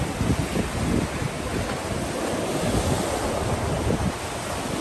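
Surf breaking and washing up a sandy beach, with wind buffeting the microphone in gusts.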